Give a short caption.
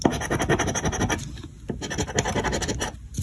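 Coin scraping the coating off a scratch-off lottery ticket. After a moment of quiet there are three stretches of quick scratching.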